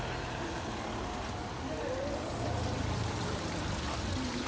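Steady city street noise of passing traffic, with a low rumble and a hiss like tyres on the road.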